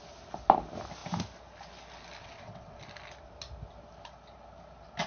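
A sharp knock about half a second in, then a brief cluster of lighter knocks and scuffles, and one more click near the end: a small catnip ball being put down and pawed about on a wooden floor.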